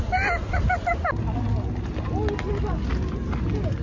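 A woman laughing in four short, high-pitched bursts in the first second or so, then a cut to quieter outdoor background with a low wind rumble and faint distant voices.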